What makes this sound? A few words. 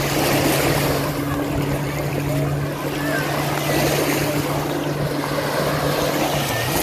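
sea waves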